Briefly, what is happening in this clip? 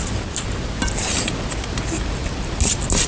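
Bare fingers mixing oily rice and curry on a stainless steel plate.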